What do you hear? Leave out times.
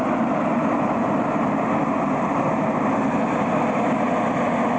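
Petrol-engined inflator fan running steadily while a hot air balloon envelope is filled and stood up.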